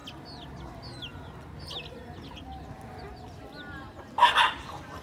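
Domestic chickens calling while they forage: thin high peeps keep coming, and about four seconds in one bird gives a single loud, short squawk.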